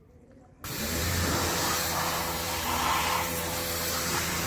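Pressure washer starting suddenly about a second in: its motor and pump hum steadily under the loud hiss of the high-pressure water jet spraying the car's door sill.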